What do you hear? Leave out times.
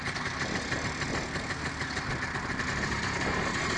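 1962 MZ 250 cc single-cylinder two-stroke motorcycle engine running while the sidecar outfit rides along, its revs rising and falling.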